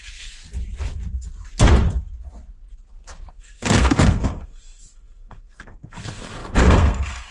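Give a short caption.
Empty plastic IBC totes in metal cages being shoved across snowy, muddy ground.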